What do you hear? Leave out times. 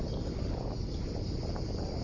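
Steady, high-pitched chorus of insects buzzing, over a low rumble of wind and bicycle tyres rolling.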